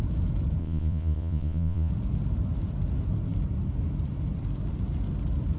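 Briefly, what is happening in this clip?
Steady low rumble of a car driving on a rain-soaked road, heard from inside the cabin: tyre and road noise with the engine underneath.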